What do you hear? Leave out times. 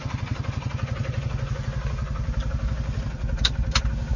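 Subaru Sambar kei truck's small engine running as it drives, heard inside the cab.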